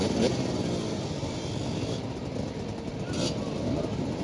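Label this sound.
motorcycle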